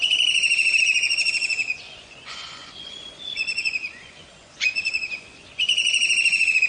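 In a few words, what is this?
bird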